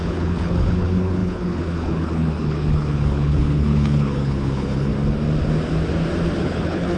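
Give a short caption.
Off-road vehicle's engine running under load as it drives through deep water and mud, its note rising and falling with the throttle.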